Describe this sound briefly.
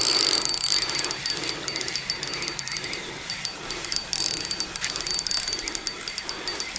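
Spinning reel being cranked.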